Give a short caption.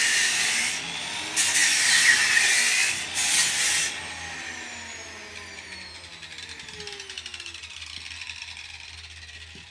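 Angle grinder with a flap disc grinding the edge of a circular hole in a steel plate, in several loud passes against the metal.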